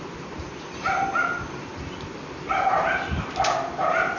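A small dog yapping in short, high yelps: two a little after a second in, then a quick run of them through the second half. One sharp click comes among them.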